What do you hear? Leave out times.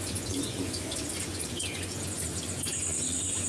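Steady low machine hum.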